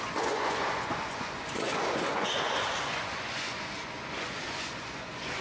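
Tennis ball struck with rackets and bouncing on a clay court, sharp hits with a short echo from the inflated dome hall, bunched in the first two and a half seconds; after that only a steady, quieter hiss of the hall.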